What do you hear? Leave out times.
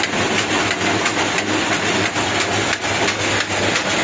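Sardar Engineering 32-patti screw oil expeller running steadily, a continuous rattling clatter over a constant low mechanical hum as it presses oil from seed.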